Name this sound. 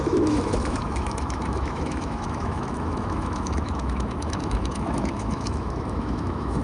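pigeon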